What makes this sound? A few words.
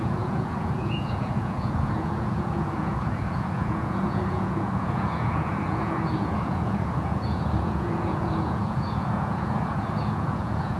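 bird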